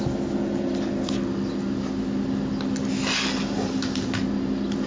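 Steady low hum of a few held tones over faint hiss: background room tone of the recording. A soft, brief hiss rises and falls a little after three seconds in.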